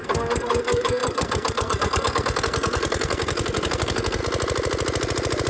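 Single-cylinder engine of a field water-pump set catching and running, its firing beats quickening over the first second or two and then settling into a steady, fast, even beat.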